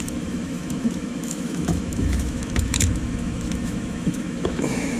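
Cut-out disc of plastic hull being prised off the foam block glued beneath it, the foam crackling and tearing away in scattered sharp clicks.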